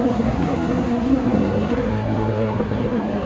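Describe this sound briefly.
Steady din of a busy city street, mostly traffic noise with a faint low hum through it.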